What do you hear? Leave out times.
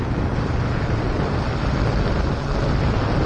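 Heavy wind noise buffeting the microphone, with a steady low hum underneath.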